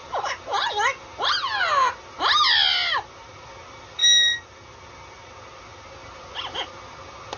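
Yellow-headed Amazon parrot calling: a quick run of squawky calls that swoop up and down in pitch, then a short, loud whistle held on one pitch about halfway through. One brief, faint call comes near the end.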